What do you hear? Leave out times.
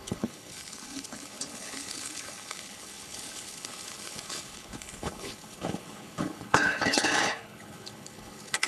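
Drawer and gear handling clicks.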